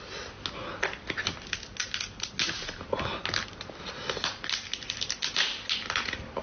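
Cooked lobster tail being broken open by hand: the shell cracking and the meat tearing away from it in a quick run of sharp crackles and snaps, starting about half a second in.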